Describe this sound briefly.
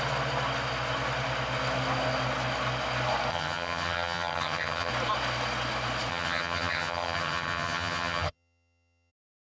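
Truck-mounted well-drilling rig's engine running steadily while HDPE geothermal loop pipe is fed into the borehole.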